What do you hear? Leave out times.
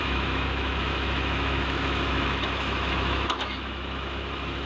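Bruks wood chipper on a Scania R620 8x4 truck chipping brush and treetops, with the truck's V8 running hard under the load. Wood crackles and splinters over a steady deep engine note. The engine note sags and recovers a few times as the feed load changes.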